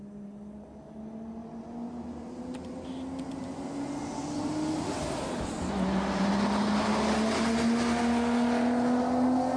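Nissan Skyline R33 GTR's HKS twin-turbo RB26/28 straight-six accelerating toward the listener and getting steadily louder. The engine note climbs, drops once about halfway through as at an upshift, then climbs again.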